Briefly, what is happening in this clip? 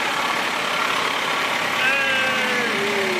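Fire truck's diesel engine running steadily as the rig backs slowly over a flashlight on the pavement.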